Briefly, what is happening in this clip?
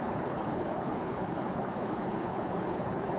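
Steady jet airliner cabin noise in flight: an even, unbroken rush of engine and airflow noise.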